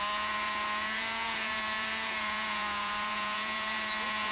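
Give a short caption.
Small two-stroke chainsaw at high revs carving into a wooden log.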